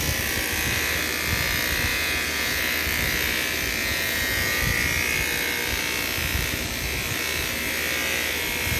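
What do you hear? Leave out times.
Electric hair clippers running with a steady buzz while cutting hair, with irregular low bumps from handling.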